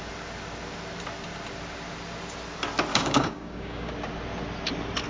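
Metal clinks and rattles of hand tools and engine parts being handled while a camshaft gear is fitted: a quick cluster about two and a half seconds in, then a few single ticks. A steady hum runs underneath.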